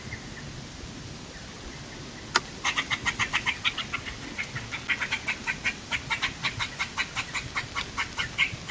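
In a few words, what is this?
animal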